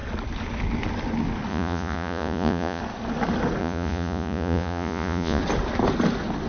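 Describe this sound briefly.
Ride noise from an electric mountain bike on a trail: wind buffeting the microphone over tyre rumble, with occasional knocks and rattles.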